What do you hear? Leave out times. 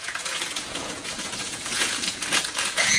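Crinkling of a small plastic bag of foam beads, with light clicks and rustles as it is handled.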